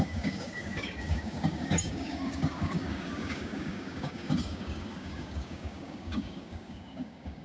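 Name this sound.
train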